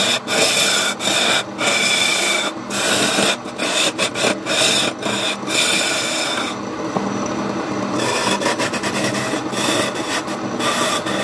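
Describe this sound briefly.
A hand-held turning chisel scraping and cutting a spinning wooden blank on a wood lathe, a steady rasping shave with many brief breaks where the tool eases off the wood.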